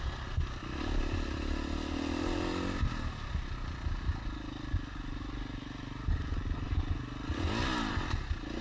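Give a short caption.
Dirt bike engine revving up and down over and over as it is ridden hard along a rough trail, with many sharp knocks and clatter from bumps throughout.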